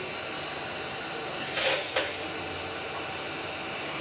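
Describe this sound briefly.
A multifunction fish halving machine with conveyor belts running, making a steady machine noise.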